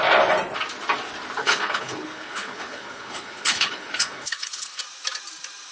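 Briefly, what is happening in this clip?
A socket ratchet clicking in quick runs, with sharp metallic clinks of tools and bolts, as the wheel kit is bolted onto the bandsaw's steel base.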